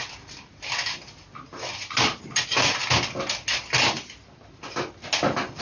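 Irregular clicks, knocks and rustles of hands working the wires and connectors inside a fluorescent light fitting being rewired.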